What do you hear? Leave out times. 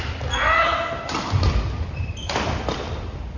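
Badminton being played in a gym hall: sharp racket-on-shuttlecock hits and footfalls thudding on the wooden floor, with a few short shoe squeaks and voices calling out.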